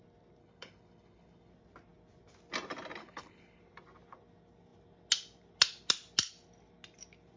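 Steel ring-sizing dies handled on a hand arbor press, metal on metal: a short scraping rattle about two and a half seconds in, then four sharp ringing clinks a couple of seconds later as the dies are set down.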